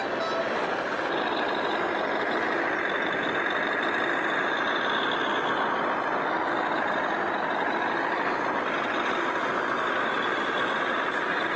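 Radio-controlled model truck running: a steady, unchanging truck-like mechanical noise.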